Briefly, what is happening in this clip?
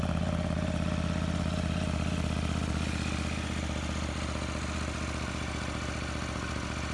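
KTM 890 Duke R's parallel-twin engine on a cold start.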